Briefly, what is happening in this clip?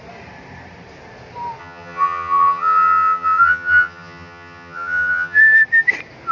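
A person whistling a tune: a single clear tone stepping and gliding between notes in short phrases, with brief pauses between them.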